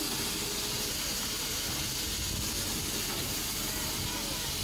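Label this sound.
mist sprayer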